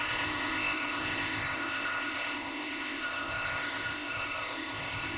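Steady electrical hum and hiss with several thin, high whining tones and a fainter wavering tone below them. No footsteps or knocks stand out.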